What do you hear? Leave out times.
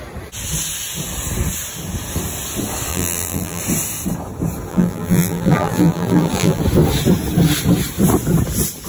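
Steam locomotive letting off a loud hiss of steam.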